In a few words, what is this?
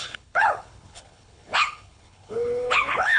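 puppy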